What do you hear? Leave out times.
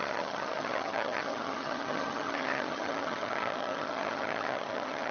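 Steady wind rush over the rider's camera microphone, with a Honda CB600F Hornet's inline-four engine running at an even cruising speed underneath.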